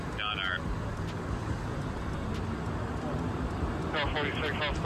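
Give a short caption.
Steady outdoor roar like traffic noise.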